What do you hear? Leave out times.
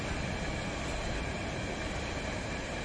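Freight wagons rolling past on steel wheels, clicking over rail joints with a thin steady wheel squeal.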